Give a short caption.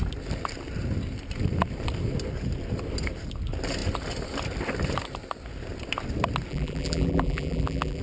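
Wind buffeting an action camera's microphone over the sound of a mountain bike rolling fast down a dry dirt singletrack, with many short clicks and rattles from the bike as it goes over bumps.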